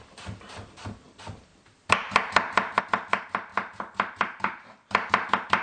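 Kitchen knife slicing a cucumber on a wooden chopping board. A few soft cuts come first. From about two seconds in there is a quick, even run of sharp knife taps on the board, about five a second, with a brief pause near the end.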